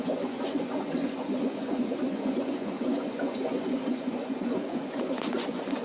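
Steady gurgling and trickling of aquarium water from the tanks' filtration, with one sharp click near the end.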